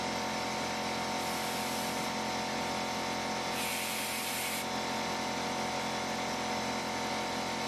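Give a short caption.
An air compressor running steadily while compressed air hisses from a blow-gun nozzle, the high hiss coming and going. The air is being used to work rubber tubing onto a typewriter feed-roller shaft, and the compressor keeps running because it was not charged beforehand.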